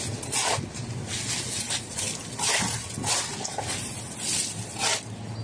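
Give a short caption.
Steel trowels and hands scraping and spreading cement mortar over the top of concrete hollow blocks, in a string of short, irregular scrapes, over a steady low hum.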